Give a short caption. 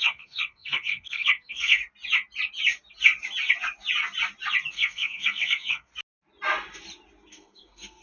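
Bantam chickens calling.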